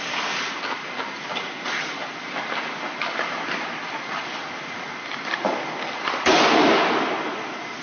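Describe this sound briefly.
Ice hockey practice on an indoor rink: skate blades scraping the ice under frequent sharp clacks of sticks and pucks.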